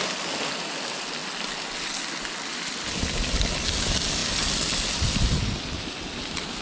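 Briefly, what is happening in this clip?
Beef short ribs and a whole fish sizzling on the grates of a portable gas grill as they are reheated: a steady hiss.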